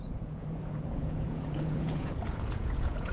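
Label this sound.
outboard motor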